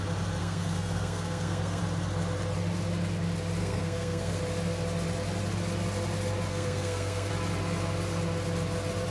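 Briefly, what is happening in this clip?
Claas forage harvester chopping standing maize while a tractor pulling a silage trailer runs alongside it. The engines make a steady, heavy drone that grows slightly louder as the machines come closer.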